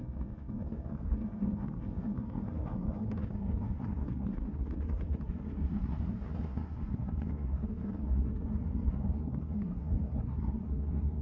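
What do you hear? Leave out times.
Steady low rumble of wind and road noise on a road bike's GoPro microphone, riding at about 45 km/h.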